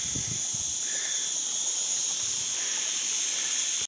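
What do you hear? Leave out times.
A steady, high-pitched chorus of insects, with a few soft footstep thumps on a dirt path.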